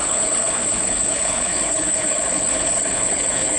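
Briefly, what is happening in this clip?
Electric gear motor of a DUMETA D-BYT-500N welding turntable running, turning the tilted steel table: a steady mechanical hum with a thin, constant high whine above it.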